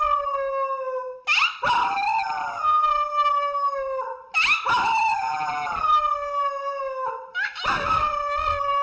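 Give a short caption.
A dog howling in a series of long drawn-out notes with short breaks between them. The first few are held at a steady pitch, and the later ones start higher and slide down.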